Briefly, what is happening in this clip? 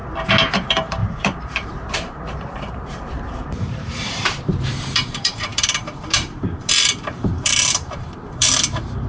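Ratchet wrench clicking in short, irregular runs while header bolts are run in.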